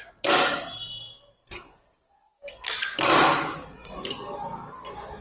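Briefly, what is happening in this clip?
A series of sharp knocks and slaps, about eight at uneven intervals, some in quick pairs.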